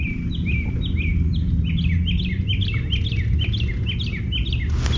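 Songbirds chirping: short falling chirps repeated several times a second and often overlapping, over a steady low background rumble. A brief rustle comes about four and a half seconds in.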